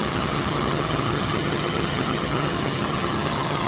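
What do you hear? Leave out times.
River floodwater pouring over a concrete weir in a steady rush of foaming whitewater, running high with water released from the KRS dam upstream.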